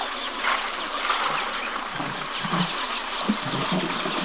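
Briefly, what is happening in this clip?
Steady bush ambience of insects buzzing and many quick, high chirps, with birds calling among them.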